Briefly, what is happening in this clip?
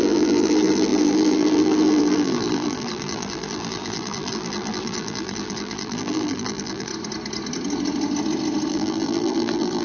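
Simulated truck engine sound played through an ESS-Dual sound module on a Traxxas TRX-4 Chevy RC truck, rising with the throttle.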